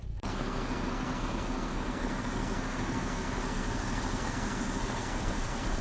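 Coach bus engine idling with a steady hum.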